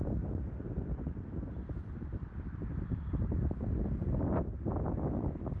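Wind buffeting the microphone in loud, uneven gusts, with the strongest gust a little under four and a half seconds in.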